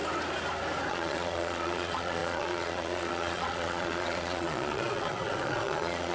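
Highway HHF pressure digger boring into dry ground: the rig's engine runs steadily under load over the churn of the turning drill stem. The engine pitch briefly sags and recovers about four and a half seconds in.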